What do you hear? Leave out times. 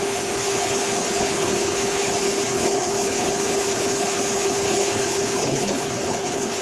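Olney Model GP dry bean washer running: a steady rush of water as beans are washed and tumbled down the trough, over the machine's steady hum.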